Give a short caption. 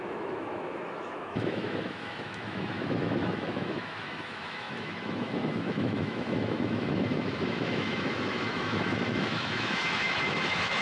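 Boeing 737-700 twin-jet (a US Navy C-40A) on its takeoff roll at takeoff power, its turbofans giving a broad jet noise with a steady high whine.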